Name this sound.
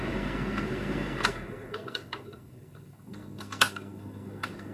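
electric motor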